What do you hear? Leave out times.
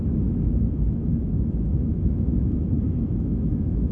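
Steady, deep engine and airflow noise heard inside the cabin of a British Airways Airbus A320-232, an airliner with IAE V2500 engines, under way.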